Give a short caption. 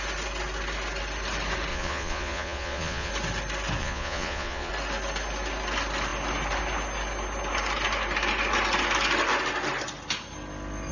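Automatic billet feed line of an induction forging machine running: a dense, steady mechanical noise with scattered clicks of metal billets.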